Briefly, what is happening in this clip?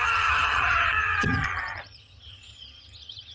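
Birdsong plays in the background throughout.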